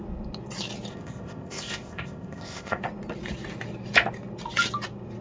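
Pages of a small paper book being turned by hand: faint, brief paper rustles every second or so, the clearest about four seconds in.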